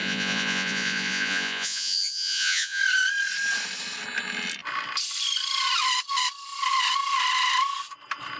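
Bench drill press spinning a hole saw through a white-faced MDF board: motor whine over the grinding of the saw teeth in the wood. The whine changes pitch a few times as the cut loads and eases, settling lower in the second half.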